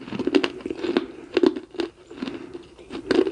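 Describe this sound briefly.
Close-up crunching and chewing of baked clay: pieces bitten off with sharp crunches.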